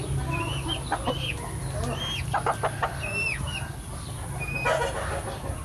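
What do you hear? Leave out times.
Chickens clucking, with many short high chirps repeating throughout and an occasional louder call.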